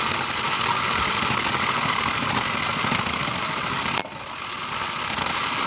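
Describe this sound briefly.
Toy remote-control car's small electric motor and gears whining steadily as it drives, cutting out briefly a few times.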